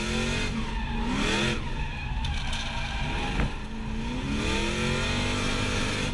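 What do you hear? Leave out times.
2000 Pontiac Firebird Trans Am's LS1 V8 revving up and down again and again as the car drifts, heard from inside the cabin.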